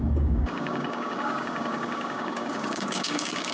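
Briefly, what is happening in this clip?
Small plastic makeup compact and brush being handled.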